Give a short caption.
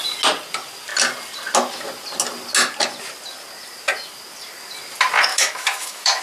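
Handling of a coiled black plastic misting hose as it is unwound and hung along wooden roof beams.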